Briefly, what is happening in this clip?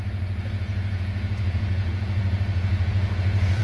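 CFR Class 65 ('Jimmy') diesel-electric locomotive approaching, its engine drone growing steadily louder.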